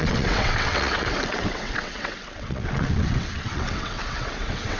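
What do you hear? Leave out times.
Wind rushing over the microphone and mountain bike tyres rolling on a gravel dirt trail during a fast descent, with occasional small knocks.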